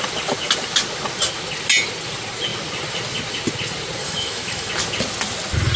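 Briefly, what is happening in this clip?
Scattered clinks and knocks of utensils against a metal cooking pot.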